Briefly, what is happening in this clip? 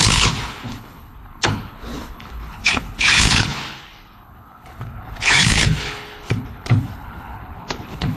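Quarter-inch impact driver running down the steel rear differential cover bolts one after another.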